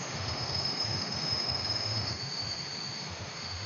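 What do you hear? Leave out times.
Insects singing in a high, shrill chorus that pulses on and off, over a steady low rumble.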